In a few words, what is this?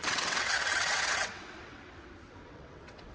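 power tool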